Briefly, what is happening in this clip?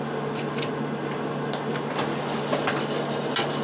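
Wood lathe running with a steady motor hum while a gouge cuts the spinning wet black locust blank.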